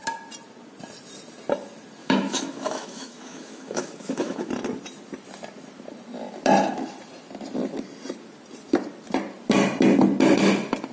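A metal cake tin and a plate clattering and knocking together as the tin is turned out onto the plate, with a quick run of sharp taps on the upturned tin near the end to release the cake.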